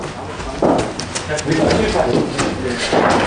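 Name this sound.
cricket ball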